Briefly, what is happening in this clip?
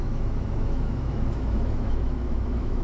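Vehicle engine running steadily on the move, with a strong low rumble and a faint whine that wavers up and down in pitch.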